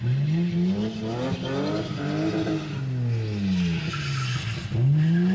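BMW estate car doing a drift or burnout, its engine revs rising and falling several times over the squeal of spinning, sliding tyres. The tyre squeal is strongest a little past the middle.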